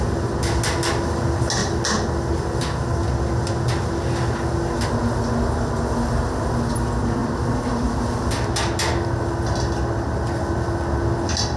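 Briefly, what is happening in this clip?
Restaurant kitchen noise.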